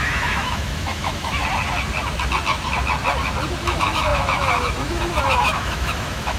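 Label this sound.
flamingo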